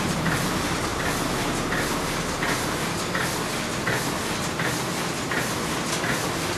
Barcelona - Petita Impremta (Small Printing Workshop)